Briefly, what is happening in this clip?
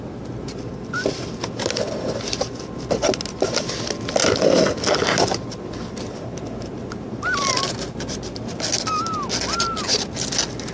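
Shredded paper rustling and crinkling in a cardboard box as a kitten scrambles about in it, in three bouts, with a few faint, short, high chirping calls in the pauses.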